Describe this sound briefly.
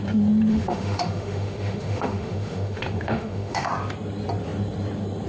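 Wooden rolling pin rolling roti dough on a round wooden board, giving irregular light wooden clicks and knocks as the pin and board shift.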